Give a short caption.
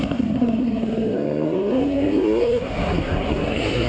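Dirt bike engine revving up and falling back over and over as the throttle is worked along a trail, heard from the rider's helmet with a steady low rumble beneath.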